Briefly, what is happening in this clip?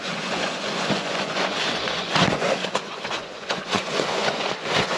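Rustling and light crackling of nylon tent fabric and gear as someone moves about inside the tent.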